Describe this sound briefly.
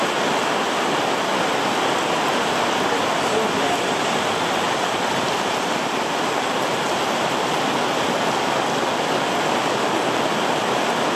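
A steady rushing noise that starts suddenly and holds at an even level throughout.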